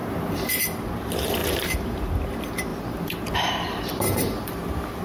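A glass coffee mug with a metal teaspoon in it clinks a few times, then is set down on a countertop with a knock about three and a half seconds in.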